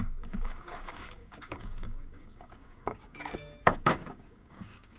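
Foil-wrapped trading card packs being shuffled and handled, with crinkling rustles and sharp knocks as they are set down in stacks on a table. The loudest knock comes about three and a half seconds in.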